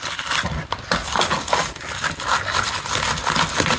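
Slime being stirred with a stick in a clear plastic tub: soft, irregular clicks and scrapes of sticky slime and the stick against the plastic.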